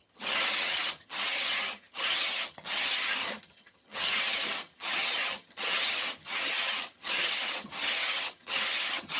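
A 12-inch radius sanding block with 120-grit paper rubbed back and forth along an ebony guitar fretboard, sanding in its radius. There are about thirteen even strokes, roughly three every two seconds, with one short pause a little before the middle, and a light click near the end.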